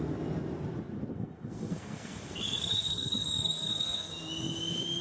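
Supersport racing motorcycles running: a low engine rumble, then from about halfway a high, nearly steady whine comes in, with a second overlapping whine near the end.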